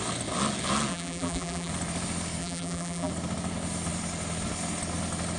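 Gas engine of a large model aerobatic plane (a GP 88) idling steadily on the ground, just after being started.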